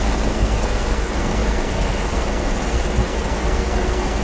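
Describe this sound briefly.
John Deere combine running steadily while harvesting soybeans: a continuous engine-and-machinery drone with a steady hum.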